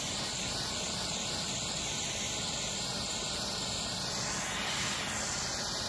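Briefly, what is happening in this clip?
Pressure-washer wand blasting a high-pressure water jet into a tennis court's plastic grid surface: a loud, steady spray hiss whose tone sweeps up and down as the jet moves across the court.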